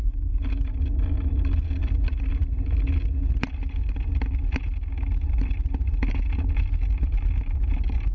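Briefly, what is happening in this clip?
Wind buffeting the microphone of a camera mounted on a moving bicycle: a loud, steady low rumble.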